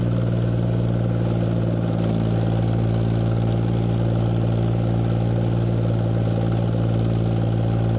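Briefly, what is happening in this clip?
Tractor engine running steadily, heard from the hood right beside its upright exhaust stack.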